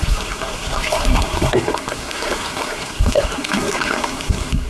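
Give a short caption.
Irregular knocks and clatter of handling inside a wooden cedar-strip canoe, with scattered low thumps.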